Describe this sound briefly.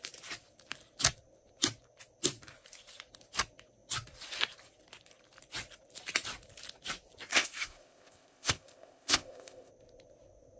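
Pink glossy slime being squeezed, pressed and stretched by hand, giving irregular sticky clicks and crackling pops.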